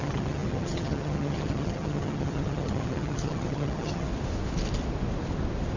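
Crinkled metallic ribbon rustling and scratching softly in a few brief, crisp bursts as fingers pleat and press it down, over a steady low hum.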